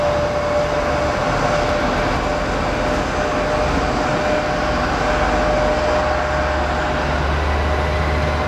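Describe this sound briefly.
Airbus A380-861 jet engines, four Engine Alliance GP7200 turbofans, running at taxi power: a steady jet rumble with a whine.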